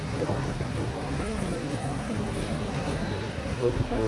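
Indistinct voices over a steady low rumble of outdoor background noise, with one short louder sound just before the end.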